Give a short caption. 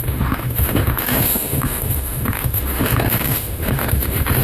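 Rustling and scattered small clicks and knocks of hands working the stock shift knob and handle of a 2005 Mustang GT, unscrewing them from the shifter.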